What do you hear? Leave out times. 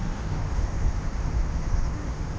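Outdoor ambience with a steady low rumble and a faint high hiss.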